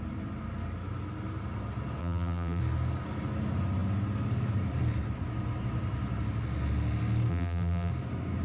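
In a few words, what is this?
bus engine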